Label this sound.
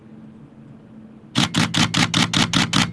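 camera shutter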